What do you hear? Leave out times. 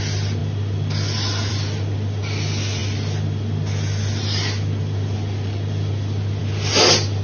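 Broad 17 mm chisel-tip felt marker dragged across paper in about five strokes, each a soft scratchy hiss, over a low steady hum.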